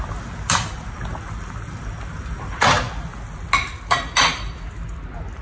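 Metal ladle knocking against a metal cooking pot of soup, five sharp clinks with a short ring: one about half a second in, then four more between about two and a half and four and a half seconds in.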